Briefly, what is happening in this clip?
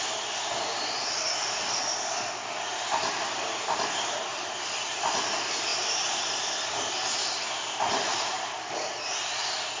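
Several electric 1/10-scale RC stadium trucks racing on dirt: the high-pitched whine of their electric motors rising and falling under throttle, over a steady hiss of tyres on the dirt, with a few short knocks from bumps and landings.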